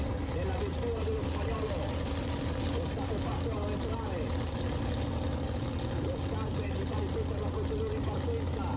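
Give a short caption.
Drag-racing cars' engines running at the starting line, a loud steady rumble.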